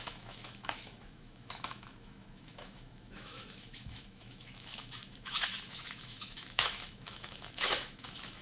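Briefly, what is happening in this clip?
Trading-card pack wrappers being torn open and crinkled by hand, in several irregular bursts of tearing and crackling.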